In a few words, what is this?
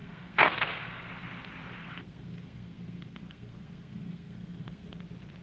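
applause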